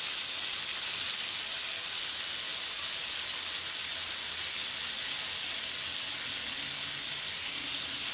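Marinated chicken pieces frying in oil in a pan: a steady sizzle that cuts off abruptly near the end.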